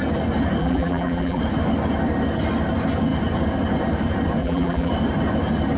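Steady rumble of a passenger train running along the line, heard from on board, with two short high-pitched squeaks in the first two seconds.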